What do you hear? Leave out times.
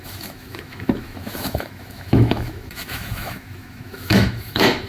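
Shoes being unpacked and handled on a wooden tabletop: a series of irregular knocks as they are set down and moved.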